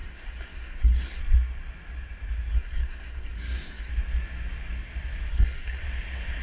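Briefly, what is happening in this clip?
Wind rumbling and buffeting on a cyclist's camera microphone over road noise.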